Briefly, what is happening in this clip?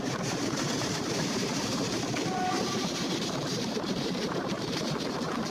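Passenger train running on the rails, heard from an open carriage window: a steady, loud rumble of wheels on track mixed with rushing wind.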